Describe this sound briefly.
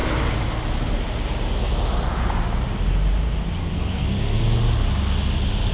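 Vehicle driving through city traffic: steady low engine and road-tyre noise.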